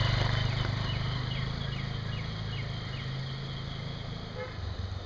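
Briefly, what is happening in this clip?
A 2024 Honda XR150L's single-cylinder four-stroke engine pulling away as the bike rides off, its sound fading steadily into the distance.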